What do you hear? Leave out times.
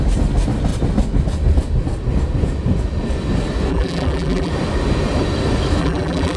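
CSX freight train cars rolling past close by, their steel wheels clicking steadily over the rail joints, with wind buffeting the microphone.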